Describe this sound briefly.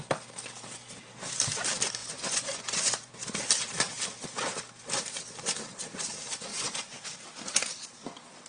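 A hand rummaging through folded paper raffle slips in a container.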